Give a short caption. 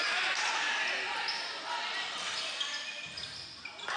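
Indoor basketball game.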